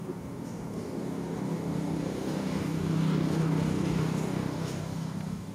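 A vehicle engine passing by: a steady low hum that grows louder to a peak about three and a half seconds in, then fades.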